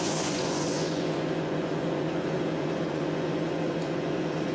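Steady hum of a running fan motor, like a kitchen appliance, with a soft hiss of liquid in about the first second as hands press potato slices down into milk and cream in a glass dish.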